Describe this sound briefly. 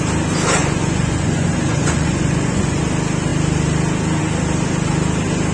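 Steady mechanical hum of workshop machinery, with a couple of light clicks as the metal side-case mounting parts are handled and fitted.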